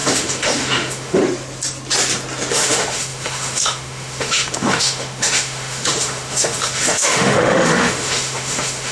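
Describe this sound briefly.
Soft taps, clicks and rustles from hands and clothing as a person signs, over a steady low electrical hum.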